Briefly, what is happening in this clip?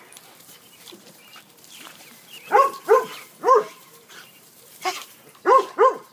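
A dog barking at water sprayed from a garden hose, in short groups.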